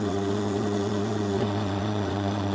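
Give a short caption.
Bench drill press running at a steady hum while a homemade silver-steel counterbore cuts a counterbore in an aluminium plate.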